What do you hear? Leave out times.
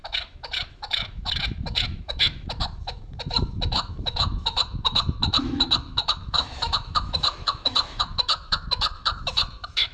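Female chukar partridge calling.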